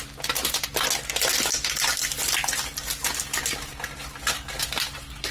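Plastic snack wrapper crinkling as it is pulled open by hand, a quick run of small crackles.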